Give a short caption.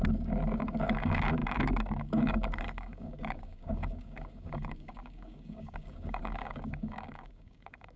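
Underwater, just after a speargun shot.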